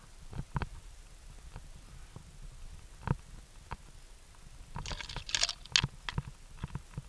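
Via ferrata gear handled on the move: carabiners and lanyard clinking against the steel safety cable and rock, scattered clicks and knocks with a brief cluster of brighter metallic jingling about four and a half to six seconds in, over a steady low rumble.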